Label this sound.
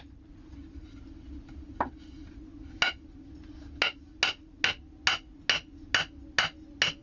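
hammer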